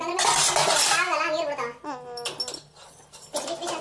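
Stainless steel vessels and tumblers clattering and clinking against each other in a plastic tub as they are handled. The clatter is loudest in the first second and a half, with another short burst near the end.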